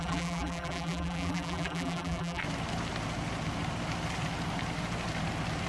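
A vehicle engine running steadily with a low hum, under a noisy haze with a few faint scattered clicks.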